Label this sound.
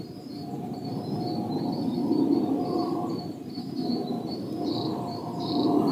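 insects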